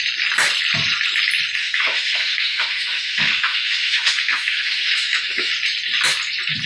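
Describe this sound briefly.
Hot oil sizzling steadily around minced pork and shrimp balls deep-frying in a pan.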